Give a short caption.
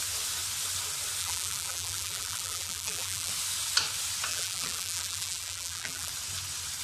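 Prawns, onion and sambal paste sizzling in hot oil in a wok, stirred with a wooden spatula that scrapes and knocks against the pan.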